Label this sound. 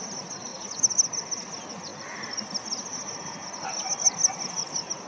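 insects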